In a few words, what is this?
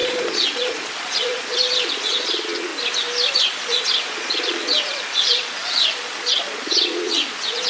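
pigeon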